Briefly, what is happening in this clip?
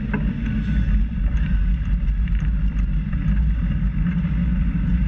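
Continuous loud low rumble of riding along a paved trail, with a wavering hum that rises and falls, from the moving ride and the air rushing past the camera's microphone.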